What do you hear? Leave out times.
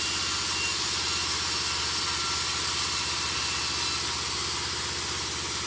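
Large sawmill band saw running steadily, its drive making a constant machine drone.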